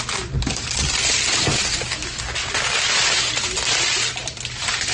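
Small plastic zip bags of diamond-painting drills rustling and crinkling as they are handled and shuffled by hand.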